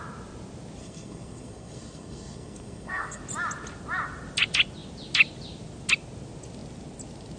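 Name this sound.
bird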